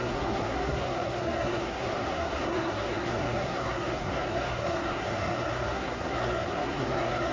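Electric stand mixer running at a constant speed, a steady motor hum with several held tones, as it beats a loose cake batter in a stainless steel bowl.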